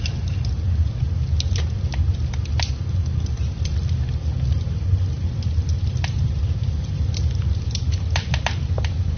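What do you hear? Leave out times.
Paper and craft materials being handled: irregular small clicks, taps and crinkles over a steady low hum.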